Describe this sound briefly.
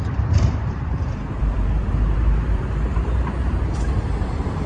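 Road traffic noise.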